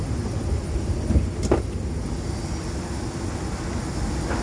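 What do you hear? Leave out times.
Steady rumble and high whine of aircraft and ground equipment on an airport apron, with a few knocks from footsteps on metal boarding stairs.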